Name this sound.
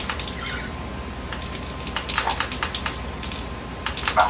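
parrot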